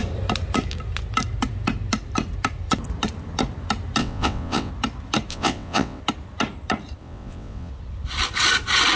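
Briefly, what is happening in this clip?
Hand saw cutting wood in rapid, even back-and-forth strokes.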